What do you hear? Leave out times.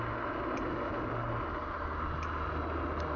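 Steady riding noise from a VSETT 11+ electric scooter at speed: tyre noise over cracked asphalt and wind on the microphone, with a few sharp clicks as it runs over bumps.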